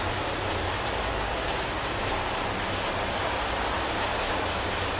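Heavy rain falling, a steady, even hiss that does not let up.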